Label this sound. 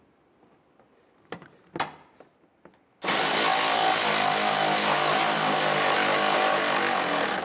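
power tool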